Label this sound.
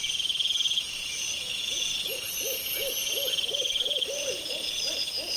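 cricket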